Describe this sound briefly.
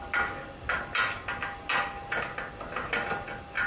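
Steel 3-point quick hitch and its pins being handled and fitted on a compact tractor's lift arms: irregular metal clanks and knocks.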